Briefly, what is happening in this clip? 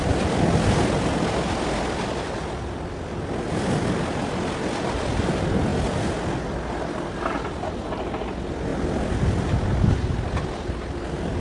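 Wind buffeting the microphone in an uneven low rumble, over the wash of waves on open sea water.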